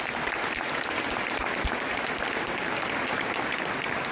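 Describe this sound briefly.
A large crowd applauding, dense and steady clapping from many hands.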